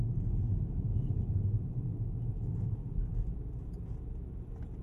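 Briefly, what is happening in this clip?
Proton Preve Turbo heard from inside its cabin while driving downhill.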